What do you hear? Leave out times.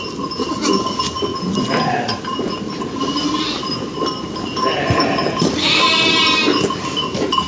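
Sheep bleating.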